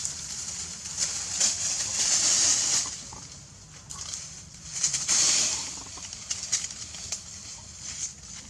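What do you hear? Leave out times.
Dry leaves rustling and crackling as macaques scramble and scuffle over the leaf litter.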